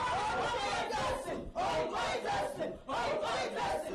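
A man and a woman shouting together in loud, fervent prayer, in phrases broken by two short pauses.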